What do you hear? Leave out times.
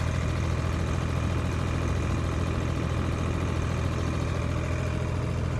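Mobile seed cleaner running under load while cleaning hemp seed, with its screens, suction fans and auger all going. The sound is a loud, steady mechanical drone with a strong deep hum.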